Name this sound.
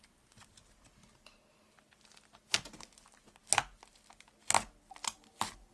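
slime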